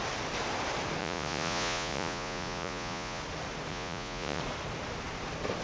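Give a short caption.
Outboard motors of fast center-console boats running at speed, over the rush of water from their wakes and waves, with wind buffeting the microphone.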